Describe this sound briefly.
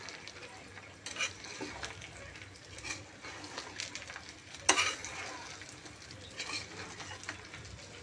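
A utensil stirring whole red chilies and garlic cloves in oil in a pan.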